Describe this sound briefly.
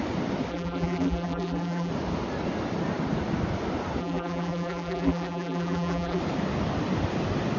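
Ocean surf breaking on a sandy beach, a steady wash of waves, with wind on the phone's microphone.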